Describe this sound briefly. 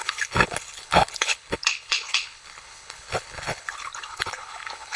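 A bolo knife and bare hands digging in wet mud and shallow water: wet squelching and small splashes, with scattered sharp clicks.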